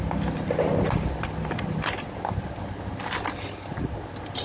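Scattered light clicks and knocks of hand tools being handled as a steel tape measure is pulled out and laid against a pair of end-cutting pliers, over a low steady hum.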